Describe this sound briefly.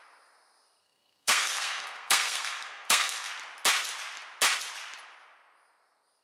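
Ruger Charger .22LR semi-automatic firing CCI Stinger rounds through a muzzle brake: sharp cracks with short ringing tails.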